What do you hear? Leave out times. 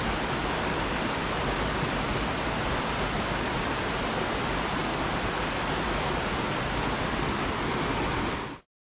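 Waterfall rushing steadily, heard from close by at the top of the drop.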